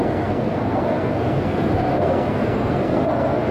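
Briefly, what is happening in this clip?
Steady running rumble inside a Taipei Metro C371 train car moving between stations: wheel-and-rail and undercarriage noise with no separate clicks, announcements or tones.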